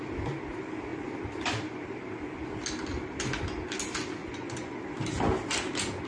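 Scattered clicks and knocks of marker pens and caps being picked up and handled on a tabletop, the loudest a thump about five seconds in. A steady low hum runs underneath.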